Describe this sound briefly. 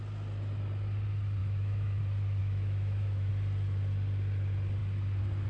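ATV engine running as the quad rides along a gravel road.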